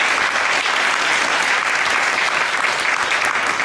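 Audience clapping together in sustained, steady applause at the end of a talk.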